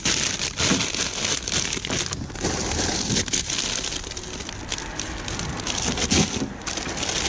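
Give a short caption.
Plastic bags of frozen pilchards crinkling and crackling as they are handled, with a few knocks of the frozen packets.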